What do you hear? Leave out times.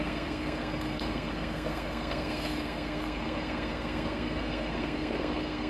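Swamp buggy's engine running, with metal rattles and knocks from the open caged vehicle body.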